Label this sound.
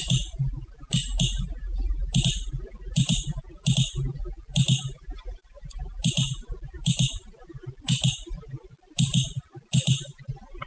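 computer mouse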